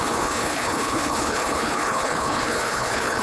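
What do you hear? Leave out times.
Power saw blade cutting a 70 mm chrome-plated steel hydraulic cylinder rod.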